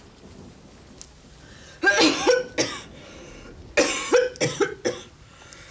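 A woman coughing in two fits, about two seconds in and again about four seconds in, each of two or three coughs.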